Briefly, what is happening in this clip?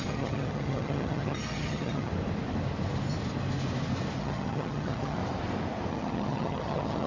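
A CSX freight train's cars rolling past, wheels clacking steadily over the rail joints.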